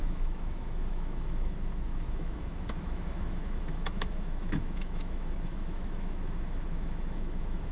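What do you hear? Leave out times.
A car driving slowly: steady low engine and road rumble, with a few light clicks and knocks.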